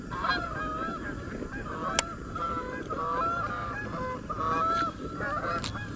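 Geese honking repeatedly in a flock, many short calls overlapping. A few sharp clicks stand out against them.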